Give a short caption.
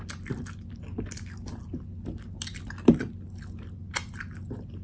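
A calzone being torn apart by hand in its paper-lined box: soft crackling and squishing of crust and melted cheese, with scattered small clicks of nails and paper.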